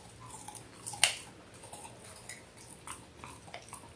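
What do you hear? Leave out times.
Chow chow puppy crunching and chewing a raw carrot. Faint, irregular crunches.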